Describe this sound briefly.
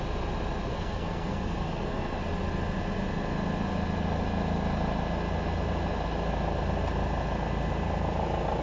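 Helicopter in flight: steady engine and rotor noise, a heavy low drone with a faint high whine running through it.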